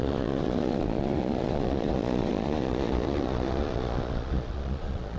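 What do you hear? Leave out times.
Ocean surf breaking and washing up the beach, with wind buffeting the microphone; a steady, loud wash of noise.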